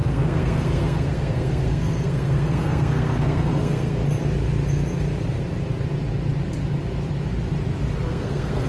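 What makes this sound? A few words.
vehicle engine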